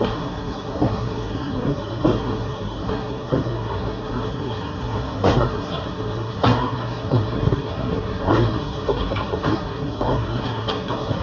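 Passenger train coach rolling slowly through a station, heard from its open door: a steady rumble with irregular clanks and knocks from the wheels and couplings, a few sharp loud ones through the middle.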